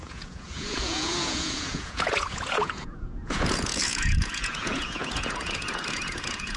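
Geese honking and calling as a busy background chatter that starts a little past halfway through. Before it come a few sharp knocks, and once the calling starts there is a single low thump.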